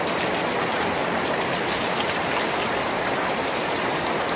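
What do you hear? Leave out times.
Steady rain falling, with a few louder drop taps here and there.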